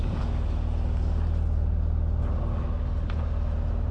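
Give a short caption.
Steady low hum of an idling diesel truck engine under scattered metallic clicks and clanks of flatbed strap-winch hardware being worked as cargo straps are set, the clicks coming in clusters.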